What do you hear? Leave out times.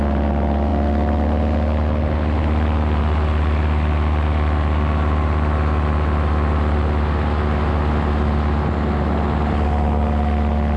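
Paramotor engine and propeller running steadily in flight.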